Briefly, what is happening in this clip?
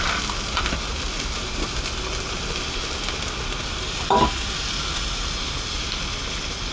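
Rice and kabanos sausage sizzling steadily in a frying pan on a portable gas stove, with a few short knocks.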